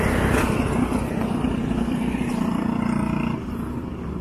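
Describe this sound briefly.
A motor vehicle passing close by on the street.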